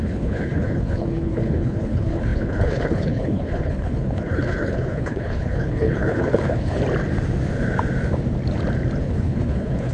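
Steady rush of shallow river water around a wader's legs, with faint, intermittent whirring from a spinning reel being cranked while fighting a hooked steelhead.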